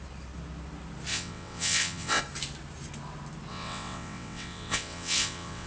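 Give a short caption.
Steel parts of an old Royal typewriter clinking and scraping as they are handled during disassembly. A long metal rod is worked out of the frame. There are a few short scrapes and sharp metallic clicks.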